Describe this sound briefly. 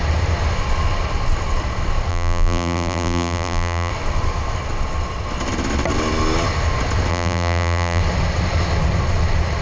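Enduro motorcycle engine running under throttle as the bike rides a dirt trail, its pitch rising and falling with gear changes and throttle, heard from an on-board camera.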